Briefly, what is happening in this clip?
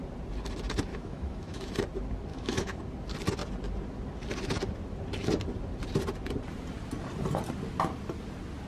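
Food being cut in the kitchen.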